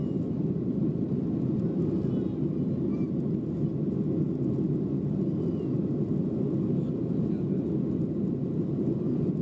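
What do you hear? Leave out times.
Cabin noise in a Boeing 737-700 as it lifts off and climbs away: its CFM56-7B turbofans run at high power, a loud, steady deep rumble that does not change.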